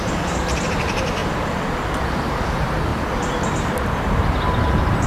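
Birds calling over a steady low outdoor rumble. A quick run of chattering notes comes about a second in, with a few short calls near the end.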